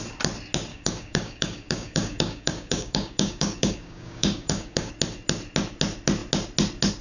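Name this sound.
hammer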